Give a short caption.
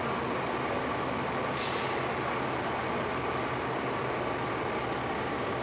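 Train passing on the tracks overhead.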